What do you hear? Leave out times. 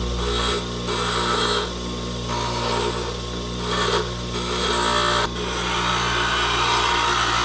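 Bench grinder running with a steady motor hum while a steel chisel is pressed against the grinding wheel in repeated passes, grinding away its beveled sides to form a fishtail. The grinding noise starts and stops with each pass.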